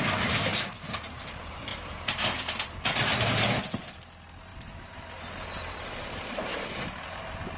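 A farm tractor's engine runs steadily while its front-loader bucket scrapes and crunches into broken concrete slab. The loud grinding comes in two bursts, one at the start and one about two and a half seconds in, then only the engine is left.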